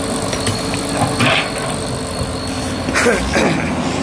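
Hydraulic excavator's diesel engine running steadily under load, with a constant high whine over the engine hum.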